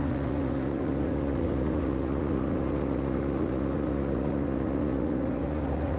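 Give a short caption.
Paramotor engine and propeller running steadily in flight, with wind rushing over the microphone.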